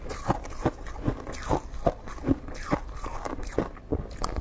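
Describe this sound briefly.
Someone biting and chewing frozen shaved ice: a steady run of close-together crisp crunches and cracks.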